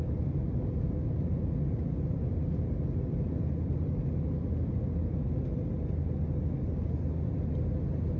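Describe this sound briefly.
Airbus A321-231 cabin noise during the climb after takeoff: its IAE V2500 engines and the rushing airflow give a loud, steady low rumble. A faint steady hum runs through it.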